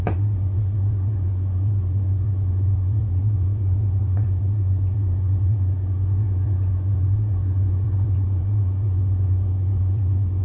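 Steady low hum, with one light click of a fork against a stainless steel saucepan just after the start.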